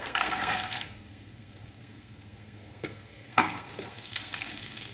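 Hot ghee in a pan breaking into a sudden hissing sizzle about three and a half seconds in, as dry fruits are tipped into it to fry.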